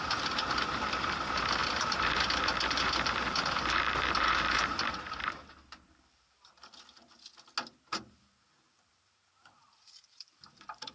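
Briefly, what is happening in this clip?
Microlight aircraft's propeller engine running steadily at idle on the ground.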